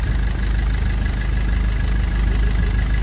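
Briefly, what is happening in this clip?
A vehicle engine idling steadily.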